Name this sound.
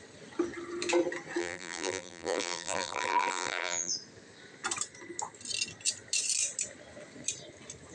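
cookware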